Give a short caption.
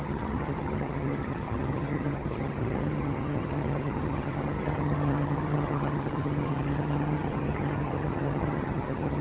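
Steady road traffic noise from an expressway, with wind on the microphone.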